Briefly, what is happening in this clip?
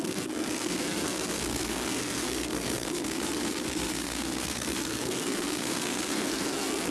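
Electric motor and propeller of an FPV RC plane whining steadily under power.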